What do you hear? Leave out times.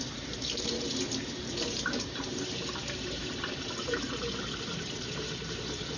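Kitchen faucet running into a stainless steel sink, the stream splashing over hands rinsing a flounder fillet.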